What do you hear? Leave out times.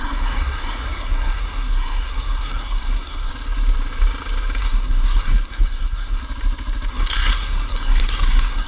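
Yamaha dirt bike engine running steadily while riding over a gravel track, with heavy wind rumble on the bike-mounted microphone.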